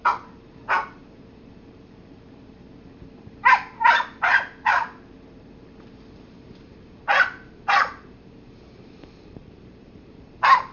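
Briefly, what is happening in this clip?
Recorded dog barks played from a dog-noises app on a smartphone speaker.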